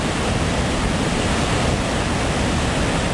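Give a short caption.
Typhoon floodwater surging down a swollen river in churning rapids: a loud, steady rush of water.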